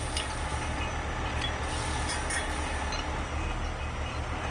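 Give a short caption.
Diesel engine of a 50-ton rotator tow truck running steadily with a deep drone, powering the boom while it holds a load.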